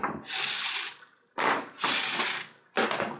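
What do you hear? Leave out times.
Rawhide lace being pulled, slid and worked through a wrap on a wooden axe handle.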